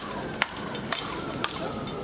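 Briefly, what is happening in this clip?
Speedball rackets hitting the ball tethered to the pole in a fast rally.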